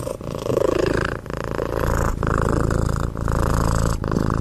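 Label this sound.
cat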